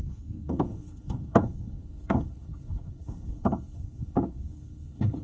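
Irregular knocks and thuds on a small fishing boat, about nine spread unevenly, over a steady low hum.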